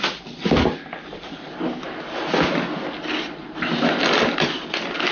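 Biscuit packets and a paper sheet being handled: rustling of packaging and paper with scattered clicks, and a sharp thump about half a second in as something is set down.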